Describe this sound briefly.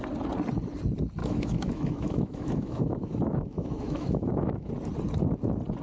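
Wind buffeting the camera microphone over the mountain bike rolling fast down a dirt trail: a steady loud rumble from the tyres on the ground, with frequent short clatters as the bike goes over bumps.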